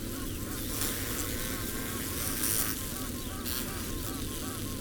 Green Ln, Malton, UK - bee swarm ...
bee swarm ... xlr SASS on floor to Zoom F6 ... this according to a local bee keeper was a swarm ... the bees were smeared on the outside of the hive ... he said the queen would be in the middle of the mass ... they had swarmed as the hive might have been too small for the colony ..? the combs were full ..? the old queen had died ..? the new queen had killed her siblings ... would then having a mating flight before being led to a new site ... the first three minutes have the swarm buzzing in waves ... before general bee swarm buzzing ... some sounds are specific to the queens ... called quacking and tooting ... one sound is to quiet the swarm so the other queen can be located and stung to death ...